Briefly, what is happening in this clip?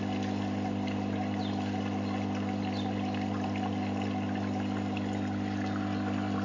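Steady electric hum of the oil separator plant's pump motor, with oily water running and splashing through the separator tank.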